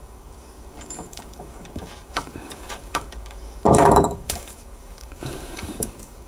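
Hands working with a coaxial antenna cable and small connector parts: scattered light clicks and knocks, with one louder clatter about three and a half seconds in.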